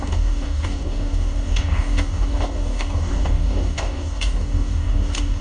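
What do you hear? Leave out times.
Wet mouth sounds of someone eating saucy octopus off a skewer: irregular smacks, slurps and chewing over a low steady hum.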